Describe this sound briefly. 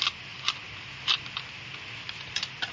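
Scattered light clicks and rattles as a chainsaw's clutch cover and chain-tensioner adjuster are handled.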